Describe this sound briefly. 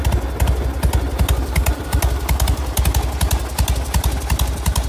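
1987 Harley-Davidson Heritage Softail's 1340 cc Evolution V-twin idling steadily, its exhaust beating in a quick, even pulse.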